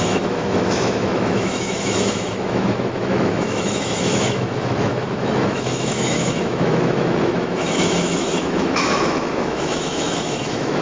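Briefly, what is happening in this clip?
Steady machinery noise in a wastewater treatment plant basement.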